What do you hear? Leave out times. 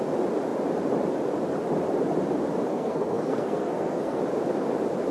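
Steady rush of river water flowing over shallow rocks.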